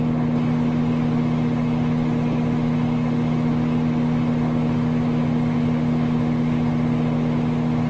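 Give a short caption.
Microwave oven running with a steady, unchanging low hum.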